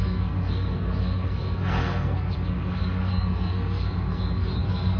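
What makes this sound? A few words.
hum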